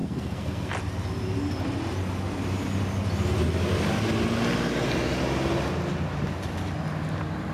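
Ford Explorer SUV engine running as the vehicle pulls away, its note rising as it accelerates.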